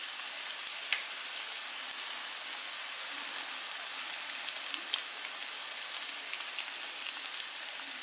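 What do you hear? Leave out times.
Banana fritters frying in hot oil in a nonstick pan.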